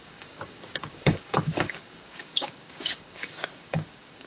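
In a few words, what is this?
paper handling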